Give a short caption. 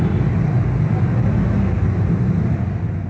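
Steady low background hum and hiss.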